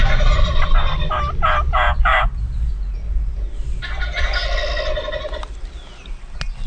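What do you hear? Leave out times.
Wild turkey gobblers calling at close range: a quick series of about seven short yelping notes.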